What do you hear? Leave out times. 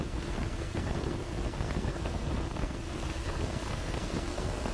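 Storm 8 drone's electric motors and propellers running in flight.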